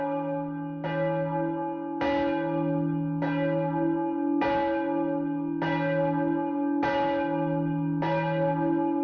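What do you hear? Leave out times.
A medium-large church bell swinging in its belfry.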